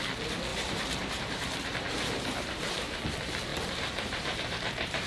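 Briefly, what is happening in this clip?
Thin plastic gloves rustling and crinkling as hands lay fillings onto a sheet of seaweed for gimbap, over a steady background hiss.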